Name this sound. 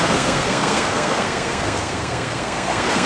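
noise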